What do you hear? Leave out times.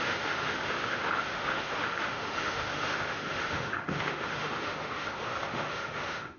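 Steady hissing background noise with faint rustling and scraping of a hand working damp rice flour in a plastic basin.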